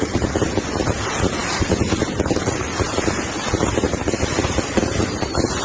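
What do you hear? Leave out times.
Consumer aerial fireworks going off in a continuous barrage: a dense run of bangs and crackling bursts without a break.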